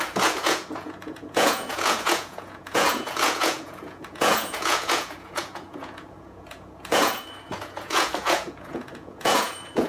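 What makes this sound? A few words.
toy blaster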